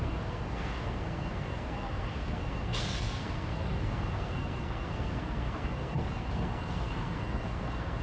Liugongjun Park, Taipei City - in the Park
in the park, Hot weather, Bird calls, Construction noise
Zoom H2n MS+XY
Da’an District, Taipei City, Taiwan, 18 June, ~17:00